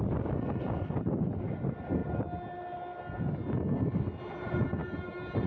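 Running noise of a moving passenger train heard from an open coach doorway: a loud steady rumble of wheels on the rails with repeated clicks and clatter, and a few thin steady tones over it.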